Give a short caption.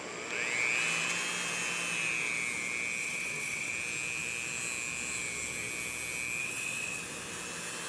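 Dremel rotary tool spinning a bristle brush inside a motorcycle cylinder head's exhaust port, scrubbing out carbon buildup.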